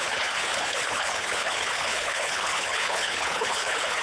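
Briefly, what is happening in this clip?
American River rushing through a small rocky rapid.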